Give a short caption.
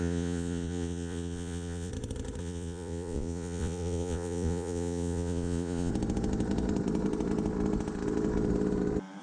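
Small 50cc two-stroke dirt bike engine running at a steady speed.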